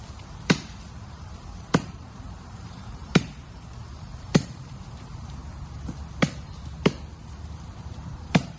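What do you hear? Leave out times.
Axe chopping into the base of a dead standing tree.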